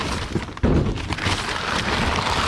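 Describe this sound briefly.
Old newspaper packing being crumpled and pulled out of a cardboard box by hand: a dense crackling rustle with a few knocks.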